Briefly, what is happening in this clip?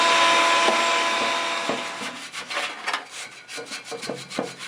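Vacuum cleaner switched on with a brief rising whine, running steadily as its brush nozzle cleans a furnace blower wheel.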